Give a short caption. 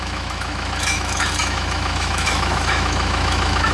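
Compact diesel tractor engine idling steadily.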